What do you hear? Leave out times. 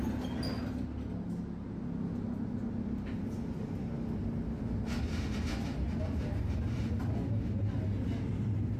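Tatra T4R tram heard from inside the passenger car, moving off and running along the street track.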